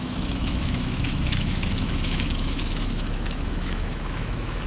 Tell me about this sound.
Sound effects > Vehicles
old opel astra
Sound of a combustion engine car passing, captured in a parking lot in Hervanta in December. Captured with the built-in microphone of the OnePlus Nord 4.
Car, field-recording, Tampere